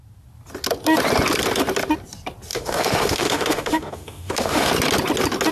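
Yard Machines push mower's small engine pull-started three times with the recoil cord, each pull a clattering crank of about a second. The engine turns over but never fires: it will not start on its own, a fuel-system problem.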